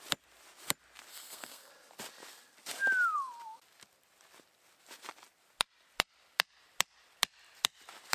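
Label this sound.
axe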